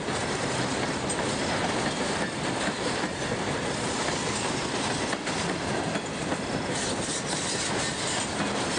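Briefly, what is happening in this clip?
Norfolk Southern freight cars rolling past at close range: a loud, steady noise of steel wheels running on the rails.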